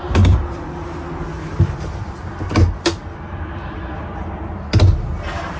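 Overhead cabinet doors being opened and shut by hand: a series of sharp knocks and clicks, the loudest about five seconds in.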